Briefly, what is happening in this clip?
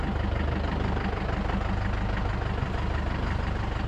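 Off-road jeep's engine running steadily while driving along a rough, muddy dirt track.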